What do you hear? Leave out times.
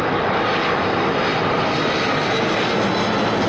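Airbus A330 airliner on approach with its landing gear down, jet engine noise growing louder as it comes in low overhead.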